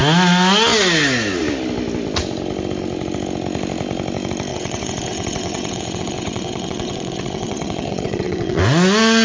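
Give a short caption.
Two-stroke chainsaw idling steadily.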